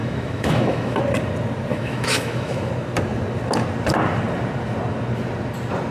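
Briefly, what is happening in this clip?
Butcher's knife knocking and tapping on a plastic cutting board while trimming beef, about six sharp knocks.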